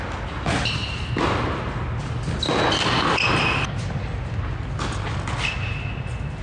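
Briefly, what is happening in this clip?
Tennis rallies on an indoor hard court: repeated sharp racket strikes and ball bounces echoing around a large hall, with short high squeaks from the players' shoes between the hits.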